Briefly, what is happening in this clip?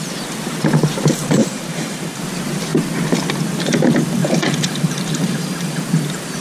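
Scattered sharp clicks and knocks as a freshly caught traíra is handled and clamped in a fish lip-grip tool over a plastic kayak.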